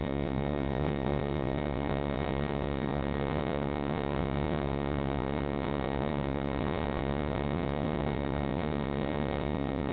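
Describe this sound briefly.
Electric motor and propeller of a foam HobbyKing Fox model glider running under power, a steady whine recorded from a camera on board, with wind rushing over the microphone.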